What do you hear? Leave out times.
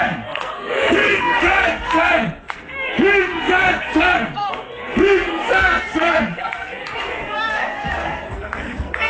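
A man bellowing a fan chant into a handheld microphone in loud, rhythmic shouted phrases, with a crowd around him.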